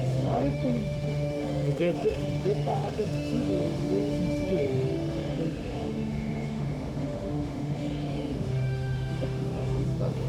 berlin wall of sound - lohmuhle sommerfest. f.bogdanowitz 29/08/09
Berlin, Germany